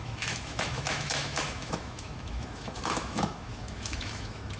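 A knife clicking and tapping against the plastic packaging of a pack of lamb backstrap on a chopping board as the pack is slit open: light scattered clicks, a quick run of them in the first two seconds and two more just after three seconds in.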